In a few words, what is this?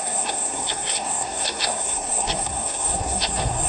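finch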